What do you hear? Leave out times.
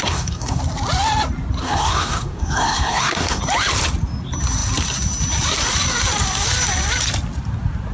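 Electric motor and gearbox of an Axial Wrangler RC crawler whining at crawling speed.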